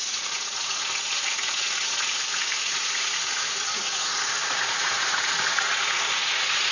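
Onion purée poured into hot oil with cumin seeds in a wok: a loud, steady sizzle that starts suddenly as the wet purée hits the oil, with small crackles through it.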